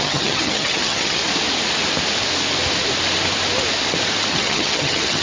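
Bigar waterfall's water falling in many thin streams over a moss-covered rock curtain into its pool: a steady, even rush and hiss.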